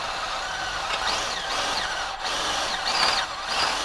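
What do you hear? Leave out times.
18-volt cordless drill running.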